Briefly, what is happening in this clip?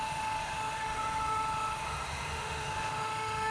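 Electric lift motor of a toy hauler's power drop-down chairs running steadily as it raises the chairs, a steady whine and hum.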